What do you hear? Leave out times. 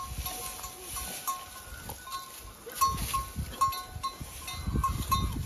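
Goats in the background.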